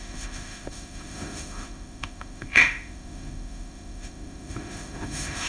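A plastic flip-top cap on a lotion bottle snapping open with a single sharp click about two and a half seconds in, amid faint rustling of hands on the bottle.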